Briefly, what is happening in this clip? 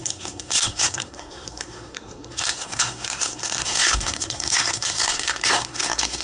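Basketball trading-card pack's foil wrapper being torn open and crinkled by hand.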